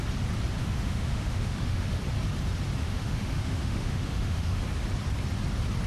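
Steady, loud rushing noise with a heavy low rumble, even throughout, with no distinct events.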